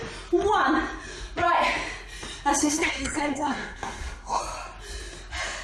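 A woman's breathless vocal sounds during hard exercise: gasps and voiced exhalations about once a second, with short wordless vocalising, the sign of her being out of breath from the interval work.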